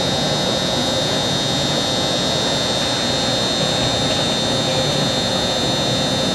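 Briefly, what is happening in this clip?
Steady background hum and hiss of an indoor ice arena.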